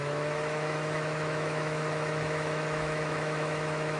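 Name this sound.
radiator fan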